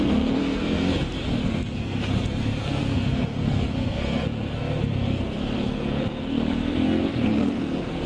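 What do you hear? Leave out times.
KTM enduro motorcycle engine revving up and easing off again and again as it is ridden around a dirt motocross track, heard close up from on board. Its pitch rises and falls with the throttle, with brief lulls between bursts.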